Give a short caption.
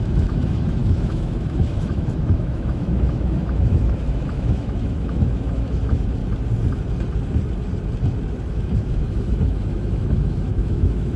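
Steady low road rumble inside a moving car's cabin, tyres and engine together.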